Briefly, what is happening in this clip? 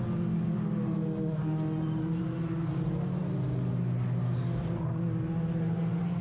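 BTCC touring cars racing past in a continuous stream, their two-litre turbocharged four-cylinder engines overlapping, each note rising and falling through gear changes.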